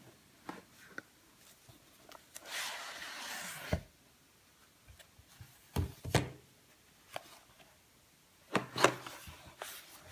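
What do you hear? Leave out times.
Cardboard iPod packaging handled in cotton-gloved hands: cardboard rubbing and sliding.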